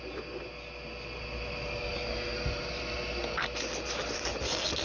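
Handling noise: rustling and scraping of the phone and bedding as the phone is moved, in several short bursts in the second half, over a steady faint hum.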